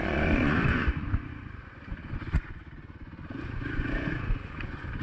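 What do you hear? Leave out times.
Small Honda dirt bike's engine running on a trail ride.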